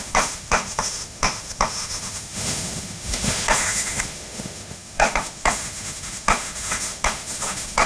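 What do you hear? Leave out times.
Chalk writing on a blackboard: a run of irregular sharp taps as the chalk strikes the board, with faint scratching strokes between them.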